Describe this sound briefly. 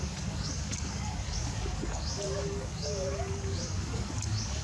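Outdoor ambience.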